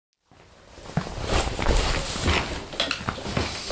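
Irregular rustling and soft knocks of a person shifting about on a sofa while handling a ukulele, starting about half a second in. No notes are played.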